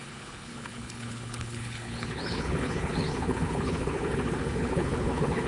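Low engine rumble of small coastal tanker ships passing on the water, swelling from about two seconds in. A bird chirps a few quick notes just as the rumble begins.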